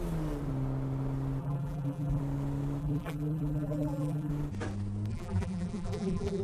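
Turbocharged classic Mini's engine heard from inside the cabin, driving along at a steady cruise with road noise underneath. Its note drops in pitch near the start and then holds steady, and about four and a half seconds in it settles on a lower, steady note.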